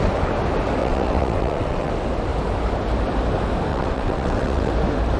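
Steady wind rumble on the microphone over the wash of sea waves against shore rocks.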